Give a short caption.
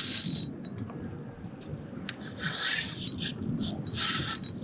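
Spinning reel's drag clicking in repeated bursts as a hooked redfish pulls line off against the bent rod.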